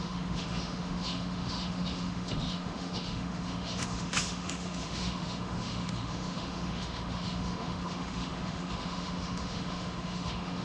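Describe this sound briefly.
Outdoor ambience of many small birds chirping continuously over a steady hum.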